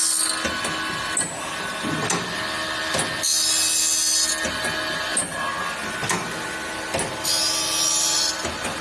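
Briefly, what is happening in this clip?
Automatic circular saw blade sharpening machine grinding the blade tooth by tooth.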